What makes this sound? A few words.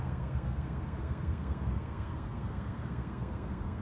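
metro train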